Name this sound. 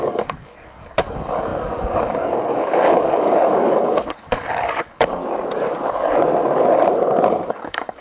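skateboard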